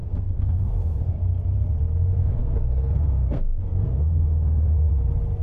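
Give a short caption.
The 1915cc air-cooled flat-four engine of a 1974 VW 1303S Super Beetle running, heard from inside the cabin.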